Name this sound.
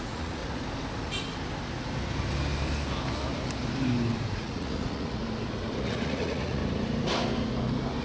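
traffic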